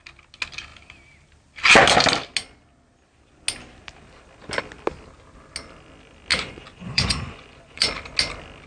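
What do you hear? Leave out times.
Beyblade spinning tops whirring on a metal bowl, with sharp metallic clinks as they strike each other and the bowl.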